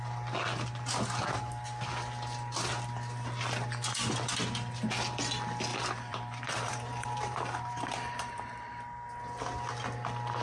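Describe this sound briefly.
Footsteps on a floor littered with fallen plaster and debris.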